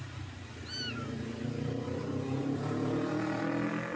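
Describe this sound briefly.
A kitten meowing.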